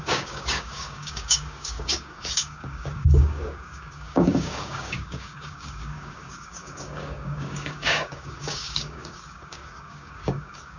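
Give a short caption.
Marking strokes scratching and rubbing on blouse fabric as it is measured out for cutting.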